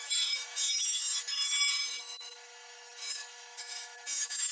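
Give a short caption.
Table saw fitted with a dado stack running steadily, cutting dado grooves in plywood panels. There are several loud cutting passes.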